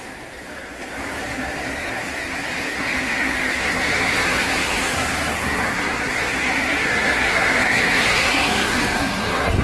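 A road vehicle going by: a steady noise of tyres and engine swells for several seconds and fades. Near the end there is a short rumble of wind buffeting the microphone.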